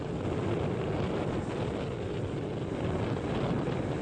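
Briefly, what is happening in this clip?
Bombardier Challenger business jet's two rear-mounted turbofan engines at takeoff power.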